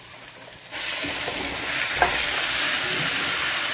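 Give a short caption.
Raw chicken pieces go into a hot nonstick pan of sautéed curry paste.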